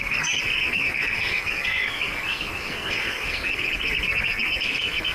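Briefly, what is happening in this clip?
Dense, continuous chorus of a large flock of geese calling, with many short, higher whistled bird calls over it.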